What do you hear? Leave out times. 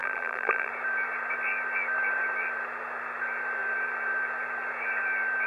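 Homebrew HF amateur receiver (AD5GH Express Receiver) on 20-metre upper sideband giving steady band-noise hiss between transmissions. A thin, steady whistle runs through it and breaks off several times, and a very weak station is barely audible under the noise.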